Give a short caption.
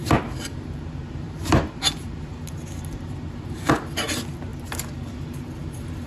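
Kitchen knife cutting vegetables on a cutting board.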